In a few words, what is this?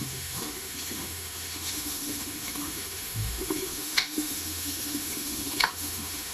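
water tap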